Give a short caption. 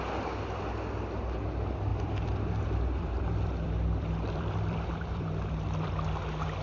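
Water rushing down a water slide around a rider sliding feet first, a steady loud splashing wash. Wind buffets the microphone, with a low rumble underneath.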